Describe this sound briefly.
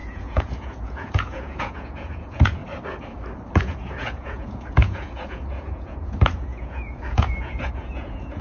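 Border collies panting hard while they play.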